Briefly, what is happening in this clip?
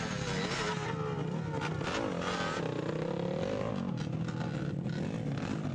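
Motocross motorcycle engines running and revving on the track, the pitch rising and falling as a bike works over the jump.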